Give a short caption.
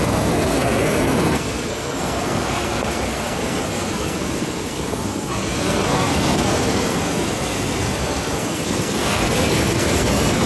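Sea surf breaking and washing up the shallows of a sandy beach, a loud rushing noise that surges and eases as each wave comes in.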